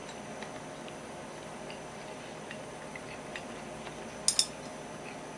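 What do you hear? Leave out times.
Chopsticks and porcelain dishes clinking: scattered faint taps.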